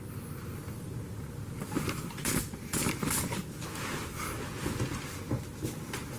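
Handling noise: two sharp knocks about half a second apart near the middle, followed by a few lighter clicks and taps.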